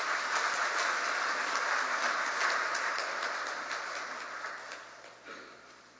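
Congregation applauding: a dense patter of many hands clapping that starts at once, holds for several seconds and dies away about five and a half seconds in.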